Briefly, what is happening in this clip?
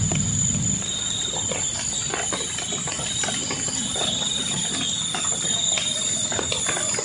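Insects droning in tropical vegetation.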